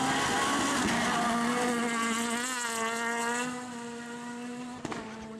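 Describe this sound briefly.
Renault Clio rally car's engine revving hard at full throttle on a gravel stage, its note climbing and dropping sharply through gear changes over several passes.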